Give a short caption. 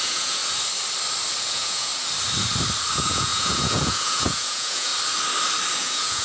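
Handheld electric blower running steadily, blowing dust out of a desktop computer case: a rush of air with a steady motor whine.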